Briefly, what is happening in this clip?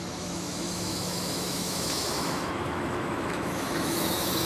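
An MBTA Neoplan electric trolley bus pulling away from a stop and passing close by: a steady electric hum, rising to a higher whine as it goes past, with three loud bursts of air hiss from its air system, the loudest as it passes.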